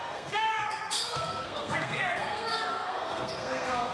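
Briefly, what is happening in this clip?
A basketball being dribbled on a hardwood gym floor, with repeated bounces among the shouts and talk of players and spectators in a large echoing gymnasium.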